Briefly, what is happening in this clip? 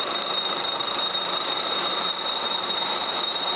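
Kearney & Trecker 3H horizontal milling machine running, its gear cutter feeding dry into a cast iron gear blank.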